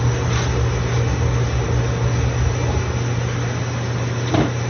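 Heater running with a steady low hum, loud enough that it would drown out speech. A short, brief sound stands out about four and a half seconds in.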